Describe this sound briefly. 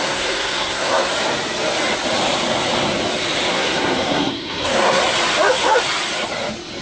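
Pressure washer spray hissing as it blasts dirt and grime off a car engine.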